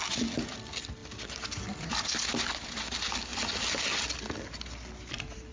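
Foam packing peanuts and paper wrapping rustling and crinkling as a hand digs small wrapped parcels out of a cardboard box, with a few light taps as they are set down on a wooden table.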